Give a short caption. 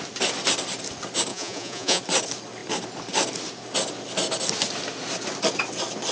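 Pencil drawing on paper: many quick, irregular scratching strokes as lines are sketched in.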